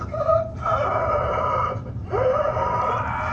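A man wailing in pain: a short cry, then two long drawn-out wails that rise in pitch at their onset.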